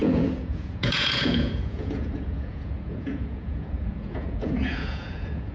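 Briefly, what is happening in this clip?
Scattered metallic clicks, taps and knocks from a lock rod and its spring clip being worked by hand inside a 1964 Impala's steel door shell.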